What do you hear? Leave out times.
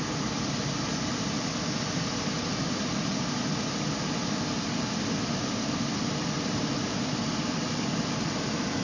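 Automatic rollover car wash machine running with an empty bay: a loud, steady rushing noise over a low hum, unchanging throughout.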